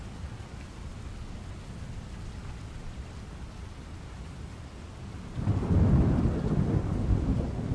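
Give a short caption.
Steady rain.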